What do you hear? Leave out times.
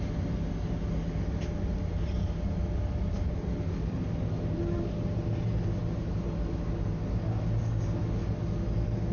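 Steady low rumble of VIA Rail's Canadian passenger train running, heard from inside a railcar.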